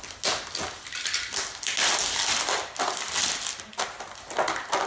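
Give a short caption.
Clear plastic wrap being slit with a box cutter and pulled and crumpled off a folded wire shopping cart.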